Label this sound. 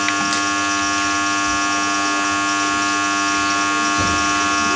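buzzer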